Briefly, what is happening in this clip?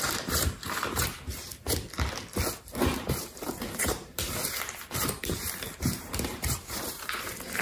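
Hands kneading and squeezing a large mass of glossy slime, making dense, irregular crackles and pops.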